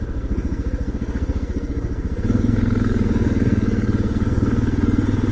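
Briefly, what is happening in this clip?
Suzuki DR650's single-cylinder four-stroke engine running as the dual-sport bike is ridden along a gravel road.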